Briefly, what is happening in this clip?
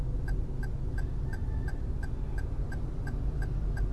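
Car driving in traffic: steady low road and engine rumble.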